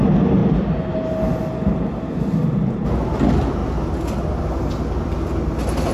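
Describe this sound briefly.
Meitetsu 2000 series μSKY electric train rolling to a stop at the platform.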